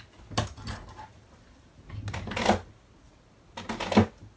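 Several groups of light plastic clicks and clatters: stamp ink pad cases being snapped shut and handled on a craft desk.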